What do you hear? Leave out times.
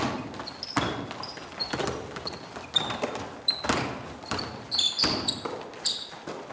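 Basketball bouncing again and again on an indoor court, the bounces coming at uneven intervals, with short high squeaks of sneakers on the floor, most of them bunched together late on.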